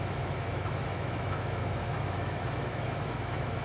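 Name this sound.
background hum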